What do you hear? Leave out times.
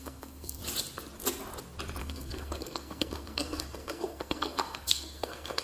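Close-miked eating sounds of soft, saucy food: chewing, biting and lip smacking, made up of many small, irregular wet mouth clicks.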